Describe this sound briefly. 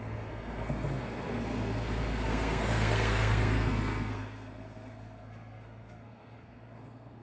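A car passing close by on the road.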